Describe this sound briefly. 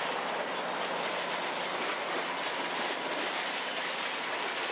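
Long-reach CAT 352F demolition excavator breaking up a concrete building.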